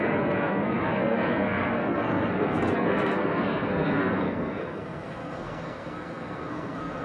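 Airliner engines running as a plane passes, a steady loud noise with high whining tones that drops off about four and a half seconds in and carries on more faintly.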